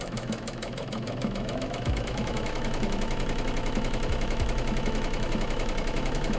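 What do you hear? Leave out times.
Bernina L850 overlock (serger) sewing at half motor power.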